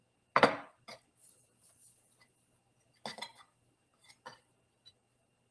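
A few scattered light knocks and clicks, the loudest about half a second in, as crescent roll dough is handled and laid out on a stoneware baking stone.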